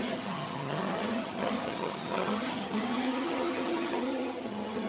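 BMW M3 E30 Group A race car's four-cylinder engine revving hard under acceleration. Its pitch dips sharply about a second in, then climbs in repeated rising sweeps with brief drops between them.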